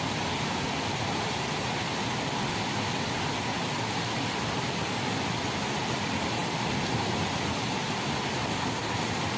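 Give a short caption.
Heavy rain pouring down in a dense, steady hiss.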